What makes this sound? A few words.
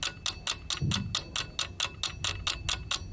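ticking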